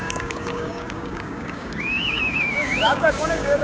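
Players' voices calling across an open cricket field, with a high, wavering call about two seconds in and more shouts near the end, over steady outdoor background noise.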